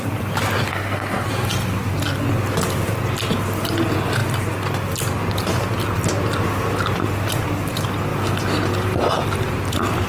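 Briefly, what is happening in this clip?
Close-miked eating of rice and curry: chewing and wet mouth smacks.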